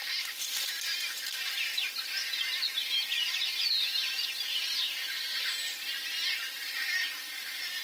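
Chorus of birds calling at a nesting colony: many short, high chirps and squeals overlapping, thickest through the middle and thinning near the end.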